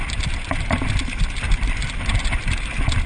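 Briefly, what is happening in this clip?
Mountain bike ridden fast down a dirt and gravel trail: a continuous rough rush of tyre and trail noise with rattling and knocking from the bike over bumps.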